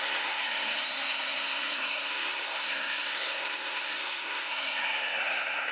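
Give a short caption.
Simulated B-25 twin radial engine sound from an RC model's ShockWave sound module, playing loud through the two speakers in the nacelles. It runs steadily with two brief dips.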